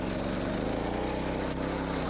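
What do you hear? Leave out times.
Walk-behind wing mower's small engine running under load while mowing grass, its note sagging and recovering several times.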